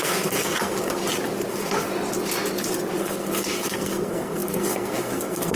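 Sticky clear-glue slime, activated with laundry detergent, being poked, pinched and pulled by fingers, giving small clicks and wet pops. The sharpest pops come about half a second in, about one and a half seconds in and just before the end, over a faint steady hum.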